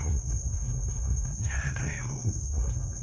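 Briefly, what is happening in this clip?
Steady high-pitched trill of a night cricket chorus, over a low rumble.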